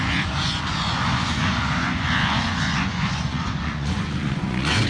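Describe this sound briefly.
A pack of motocross dirt bikes racing together, many engines running at once in a dense din.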